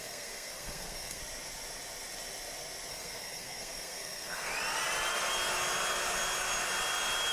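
A small electric motor, like a blower or vacuum, starts about four seconds in with a rising whine, then runs steadily with a high whine over a rush of air.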